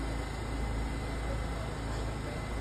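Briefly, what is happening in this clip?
R68 subway train standing at the platform, its air-conditioning and auxiliary equipment giving a steady low hum with a faint constant high whine.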